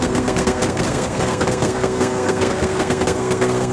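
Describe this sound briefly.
Airboat engine and propeller running at speed, a loud steady drone.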